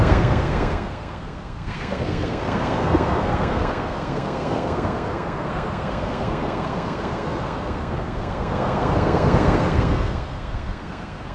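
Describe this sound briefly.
Ocean surf washing in and out as a rushing noise that rises and falls.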